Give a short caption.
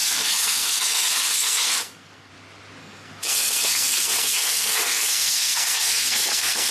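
Compressed-air blow gun hissing as it blows dirt off the top of a diesel engine around the injectors before they are pulled.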